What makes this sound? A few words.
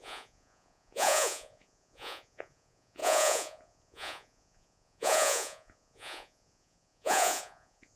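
breathing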